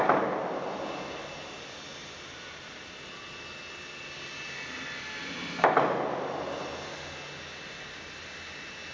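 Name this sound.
impact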